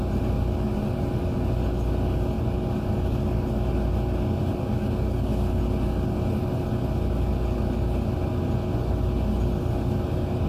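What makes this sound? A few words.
hum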